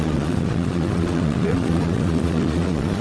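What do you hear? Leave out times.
Steady low rushing of river water running over the nearby falls and rapids.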